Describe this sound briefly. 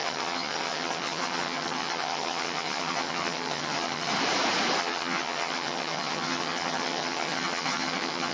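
Honda PCX 125 scooter's single-cylinder engine pulling away, soon buried under heavy, steady wind noise on the microphone as the scooter rides along.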